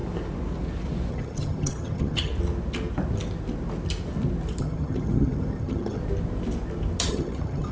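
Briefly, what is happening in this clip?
Mouth sounds of someone chewing mango slices.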